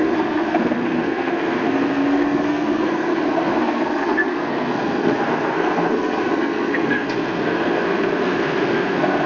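British Rail Class 08 diesel shunter's English Electric six-cylinder diesel engine running steadily as the locomotive moves slowly along the track.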